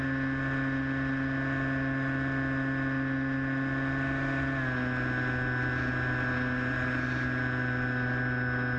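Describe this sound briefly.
Skywalker 1680 RC plane's electric motor and propeller whining steadily in flight, over a low rush of wind.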